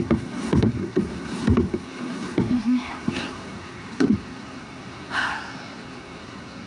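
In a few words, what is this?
kayak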